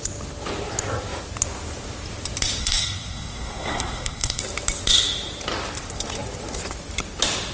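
Hand crimping tool clicking as it crimps an insulated ring terminal onto a wire: a string of sharp metal clicks, the loudest about three seconds and five seconds in.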